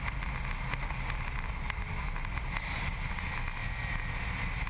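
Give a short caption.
Wind and road noise on a bumper-mounted camera on a Subaru WRX STi at track speed, with the car's turbocharged flat-four engine running underneath. The engine note shifts in pitch with throttle and gears.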